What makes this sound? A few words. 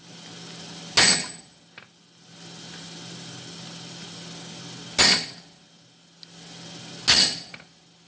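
hammer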